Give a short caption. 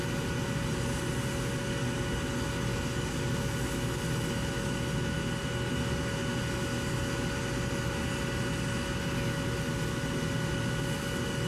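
Diesel locomotive engine running steadily, with a few constant high whining tones over the noise.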